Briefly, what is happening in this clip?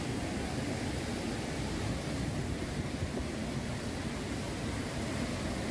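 A waterfall's water falling into a gorge with a steady, unbroken rush, strongest in the low range.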